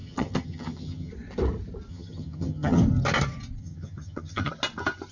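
Scattered knocks and clatter of objects being handled, with louder bumps about two and a half seconds in and again near the end.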